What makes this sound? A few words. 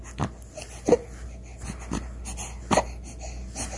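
baby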